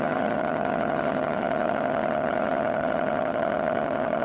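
Recorded car engine idling steadily, an engine sound laid over a toy car.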